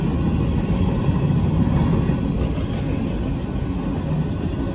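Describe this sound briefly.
Union Pacific freight train of covered hopper cars rolling past, a loud, steady rumble of steel wheels on the rails.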